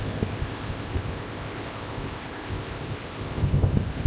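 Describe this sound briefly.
Wind buffeting an outdoor phone microphone: a steady low rumble with several louder gusts.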